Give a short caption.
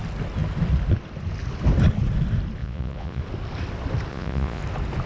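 Wind buffeting the microphone in a heavy, fluttering rumble, over water washing and splashing against a kayak hull as it is paddled out through choppy shallows.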